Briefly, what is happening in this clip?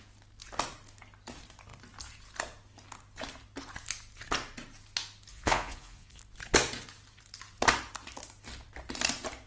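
Hands squeezing and pressing glittery slime, making a dense, irregular run of pops and crackles.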